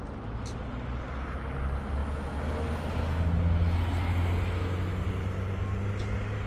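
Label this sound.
vehicle engine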